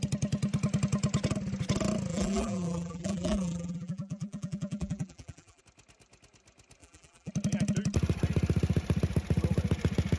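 Small two-stroke moped engine with a freshly fitted 90cc cylinder kit running, with a fast, even exhaust beat. It drops back to a quiet low idle about halfway through, then picks up and runs loud again near the end.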